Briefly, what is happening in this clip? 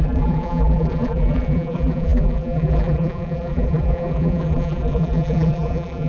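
Alstom Citadis low-floor tram running: a steady low rumble from the wheels and running gear.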